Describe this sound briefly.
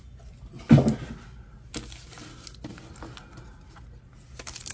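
Cardboard blaster box being handled.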